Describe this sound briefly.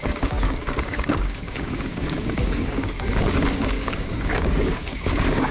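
Mountain bike riding fast down a rough dirt trail: tyres running over rocks and roots, with the bike rattling and knocking in many sharp clicks over a constant low rumble.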